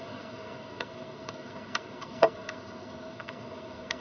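A plastic tortoiseshell pickguard being fitted onto a Telecaster body, giving a few sharp, irregular clicks and taps as it is handled and pressed down. The loudest tap comes about halfway through.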